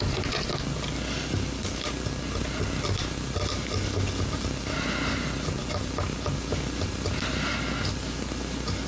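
Medium-gauge plastic guitar pick scraping at a sticker softened with Goof Off on a bass guitar body: faint, scattered small clicks and short scratchy rasps, the clearest about halfway through and again a couple of seconds later.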